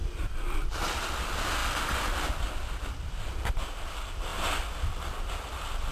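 Thin plastic bag crinkling and rustling as a cat bites and paws at it, with a couple of sharper crackles.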